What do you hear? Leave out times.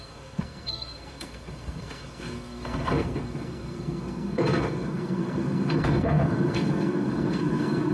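Air fryer basket clattering as it is pushed into the machine.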